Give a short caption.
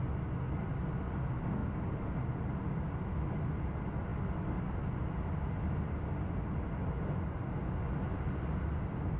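Keisei 3000-series electric train running at a steady speed, heard from inside the car as a steady low rumble.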